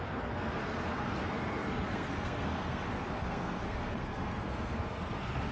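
Steady low rumble of street traffic outdoors.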